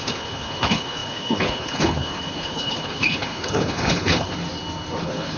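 New York City subway train heard from inside the car: a steady low rumble with a faint steady high tone, broken by several irregular sharp clanks and rattles.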